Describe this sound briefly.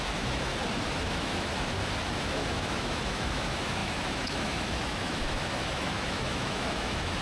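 Steady, even rush of falling water from Nachi Falls, a 133 m plunge waterfall.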